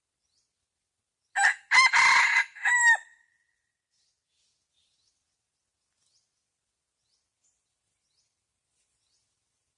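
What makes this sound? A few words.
rooster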